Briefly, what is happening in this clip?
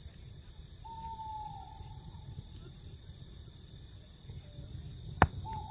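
Crickets chirping in a steady, evenly pulsing night chorus, with two sharp pops from a campfire.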